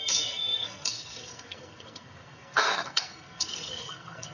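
Metal spatula stirring walnuts as they roast in a metal kadhai: about four short scraping, clinking strokes of metal on metal, the loudest a little before three seconds in, with a brief ring from the pan.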